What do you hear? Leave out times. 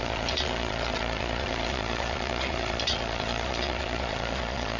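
John Deere 3025E compact tractor's three-cylinder diesel engine running steadily while pulling a spring-tine cultivator through the soil, with scattered sharp clicks and knocks.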